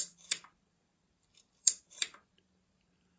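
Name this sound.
footswitch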